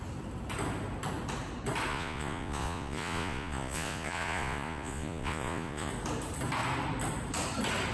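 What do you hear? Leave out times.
Table tennis rally.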